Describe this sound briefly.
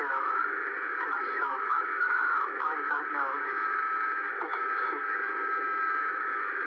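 A poor-quality recording of a telephone call: voices heard through a narrow, tinny phone line, hard to make out, under steady hiss and a few constant whining tones from the line.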